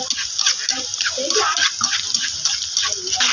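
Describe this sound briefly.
Chopped garlic frying in hot oil in a pan, crackling and spattering as it is stirred.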